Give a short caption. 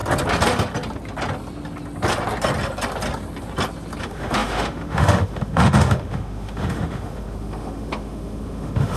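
A JCB backhoe loader's diesel engine working under load while its bucket scrapes and breaks into a rock face, with loose rocks clattering and knocking as they fall. Irregular knocks and scrapes come over the steady engine, several of them louder than the rest.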